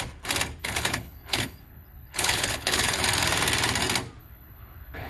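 Impact wrench hammering on a wheel bolt: a string of short bursts, then one longer run of about two seconds.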